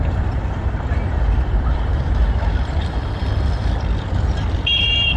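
Steady low outdoor rumble, with a brief high ringing tone about five seconds in.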